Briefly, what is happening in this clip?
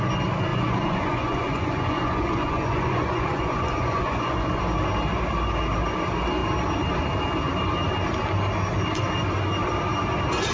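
Steady hum of a factory hall.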